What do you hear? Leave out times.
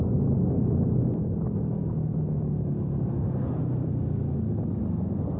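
Motorcycle engine running under way at road speed, with wind rushing over the action camera's microphone.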